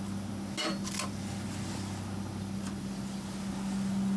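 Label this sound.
cockroach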